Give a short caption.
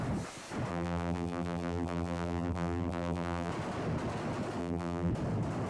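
Stage pyrotechnics firing: a dense, rapid barrage of bangs and crackles from spark fountains and flame bursts, like machine-gun fire.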